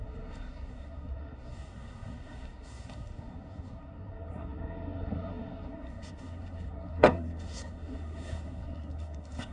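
A single sharp knock about six and a half seconds in, over a steady low hum and light rustling.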